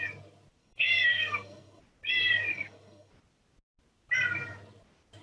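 Cats meowing: four drawn-out meows, each falling in pitch, spaced a second or two apart.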